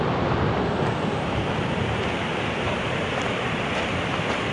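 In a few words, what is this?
stream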